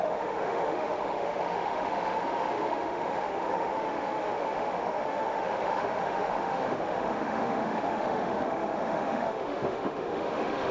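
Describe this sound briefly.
A passenger train running on the rails, heard from inside the carriage as a steady rush and rumble of wheels and air.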